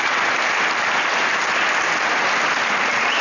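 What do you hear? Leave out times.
A large audience applauding steadily in a standing ovation.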